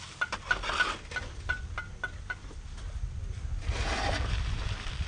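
Clay bricks being set into a metal wheelbarrow, with a short scraping clunk about three and a half seconds in. Before it comes a run of short, evenly spaced high ticks, about three a second, that fade out about halfway through.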